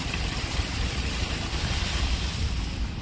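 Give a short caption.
Steady hiss of light rain over standing floodwater, with a low rumble of wind on the microphone.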